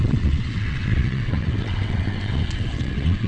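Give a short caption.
Wind buffeting the microphone: a loud, uneven low rumble.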